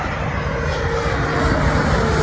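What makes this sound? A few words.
jet airliner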